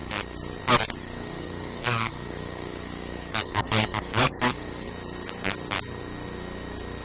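A voice speaking in short, broken bursts over a steady electrical hum and hiss.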